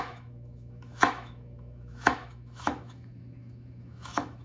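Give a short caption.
Chinese cleaver chopping raw carrot and daikon radish on a cutting board, each chop a sharp knock of the blade on the board.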